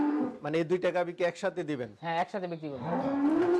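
Holstein Friesian dairy cows mooing: a short steady call at the start, then a long moo near the end that rises and falls in pitch.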